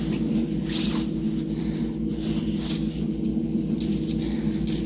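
Light clinks of steel chain links and rustling of nylon cord as chain weights are tied onto a cast net by hand, a few sharp clicks scattered through, over a steady low hum.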